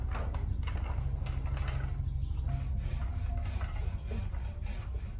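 Hand tool scraping and rasping wood in a cartwright's workshop. Towards the second half the strokes become quick and regular, about four a second, over a steady low hum.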